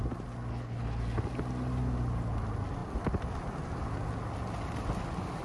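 A car driving on a wet highway, heard from inside: steady tyre hiss and road noise over a low drone, with some wind. The low drone eases off about two and a half seconds in.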